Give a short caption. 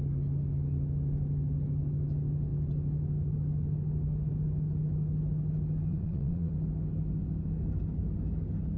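Inside the cabin of a moving intercity coach bus: a steady low engine drone with road rumble while cruising.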